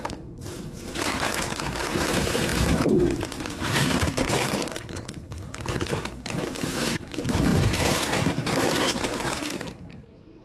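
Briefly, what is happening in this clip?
Plastic bags of frozen vegetables and frozen French fries crinkling loudly as they are handled, in uneven surges.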